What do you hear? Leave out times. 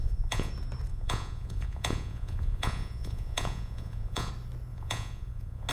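Steady, clock-like ticking in the performance's sound score.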